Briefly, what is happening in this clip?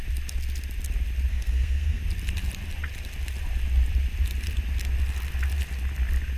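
Lifted Chevrolet Avalanche driving through deep snow: a heavy low rumble with wind buffeting the side-mounted camera.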